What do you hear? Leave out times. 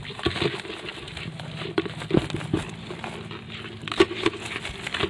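Live crabs clicking and scraping against a plastic bucket and a bamboo-slat trap.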